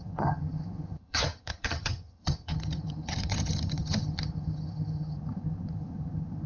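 A thump, then silver duct tape pulled off its roll in several quick rips about half a second in, followed by a short crackling stretch as the tape is cut from the roll with a knife.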